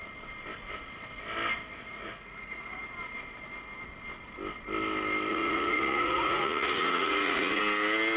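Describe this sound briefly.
Small two-stroke moped engine running under way, its note climbing and falling back several times as the throttle is opened and eased.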